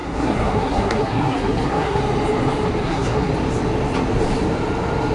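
JR East E231-500 series Yamanote Line electric train running, heard from inside a car: a steady traction hum with wheel and rail rumble, and a few sharp clicks at the very start.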